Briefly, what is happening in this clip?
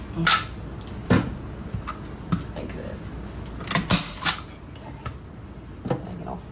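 Arrow PowerShot manual staple gun firing staples through fleece into an ottoman's wooden frame.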